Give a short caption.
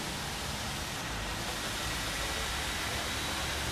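Steady hiss of car tyres on a rain-wet road, with a faint, steady high whine above it.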